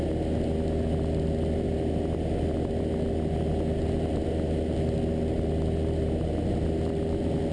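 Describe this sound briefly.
Cessna 172's piston engine and propeller running steadily in flight, heard inside the cockpit as a loud, even drone with no change in pitch.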